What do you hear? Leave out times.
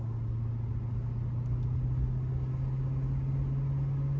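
Maserati GranTurismo's V8 engine pulling under light throttle.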